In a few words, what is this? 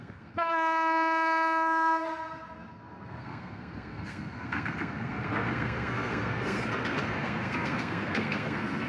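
train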